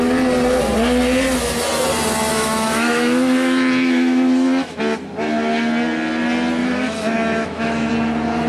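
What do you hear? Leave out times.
Kart cross buggies' motorcycle engines revving hard as they lap, the pitch climbing through each gear and dropping at every shift, over and over.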